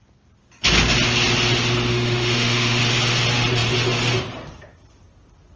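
Motorized garage door opener starting suddenly and running with a steady hum as it lifts the door, then winding down about three and a half seconds later.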